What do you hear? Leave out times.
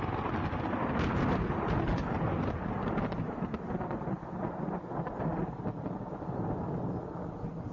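Thunder rumbling in long, loud rolls during a thunderstorm.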